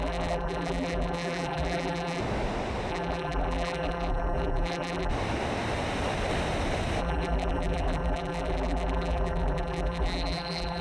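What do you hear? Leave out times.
Ocean surf washing and breaking against a rocky shore in a steady rush, with wind rumbling on the microphone.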